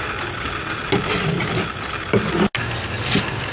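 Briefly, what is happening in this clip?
A cleaver chopping vegetables on a thick wooden chopping board.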